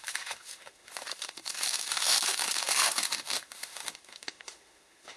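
Wrapper of a trading card pack being torn open and crinkled, loudest in the middle and dying away near the end.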